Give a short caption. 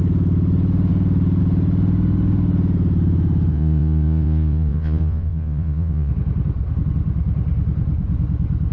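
A Kawasaki Vulcan 1700 Vaquero's V-twin engine running in slow stop-and-go riding.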